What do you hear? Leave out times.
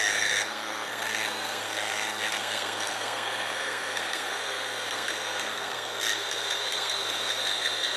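Angle grinder with a grinding wheel grinding down the weld beads around bolt heads on steel tube, smoothing them for another weld. A steady high motor whine sits over the rasp of the wheel on the metal.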